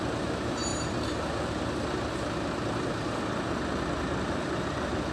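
Steady mechanical running noise of machinery, an even hum with a fast low pulsing, and a brief faint metallic clink about half a second in.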